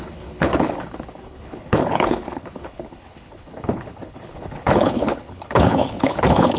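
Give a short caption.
A Milwaukee Packout two-wheel cart loaded with stacked toolboxes is bumped down wooden stairs.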